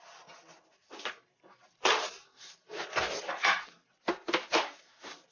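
A faint pouring trickle at first, then a run of sharp knocks and clunks from objects being set down on a desk and a wheeled chair being moved, loudest about two and three and a half seconds in.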